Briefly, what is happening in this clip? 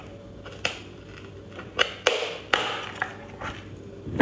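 Biting and crunching of hard ice coated in matcha powder.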